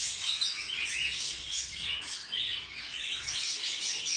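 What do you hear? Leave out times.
Budgerigars chattering: a dense, continuous run of quick chirps and squawks.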